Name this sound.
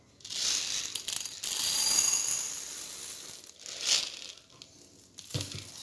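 pouring grains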